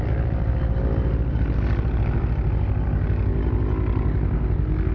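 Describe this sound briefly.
Off-road vehicle engine heard from on board while driving over sand dunes.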